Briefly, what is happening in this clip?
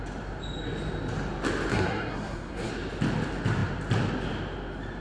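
Scattered ball bounces, thuds and footsteps on a squash court's wooden floor, with a few short high squeaks.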